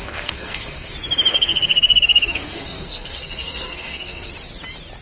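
Steady high-pitched insect drone, with a rapid trilled call twice, first about a second in and again, fainter, around three seconds in.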